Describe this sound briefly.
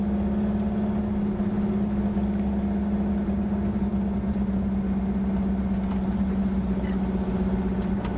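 Air-cooled VW flat-four engine of a Baja Bug running at a fairly steady pitch as it drives slowly over a rough dirt track, heard from inside the cab.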